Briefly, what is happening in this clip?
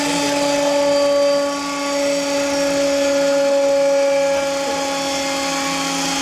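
KMEC tubular centrifuge running at speed during a test run: a steady machine whine over a rushing hiss.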